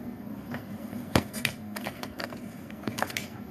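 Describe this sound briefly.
Plastic DVD case clicking and rattling as discs are pried off and pressed back onto the centre hubs. A string of sharp clicks.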